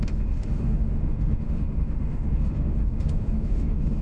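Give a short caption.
Nozomi Shinkansen bullet train running, heard inside the passenger cabin as a loud, steady low rumble.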